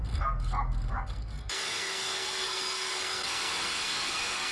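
A low rumble for about two seconds, then a grinder's spinning disc grinding the tip of a metal propeller blade, a loud, steady hiss with a faint hum. The blade tip is being trimmed a little because it sits too close to the ring around the propeller.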